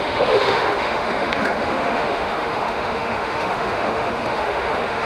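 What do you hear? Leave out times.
Steady rushing of floodwater pouring through a culvert into a swollen stream.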